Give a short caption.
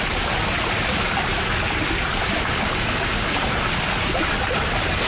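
Running water, a steady even rush with fine trickling and no breaks.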